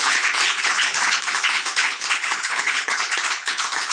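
Audience applauding, many hands clapping, the claps growing sparser near the end.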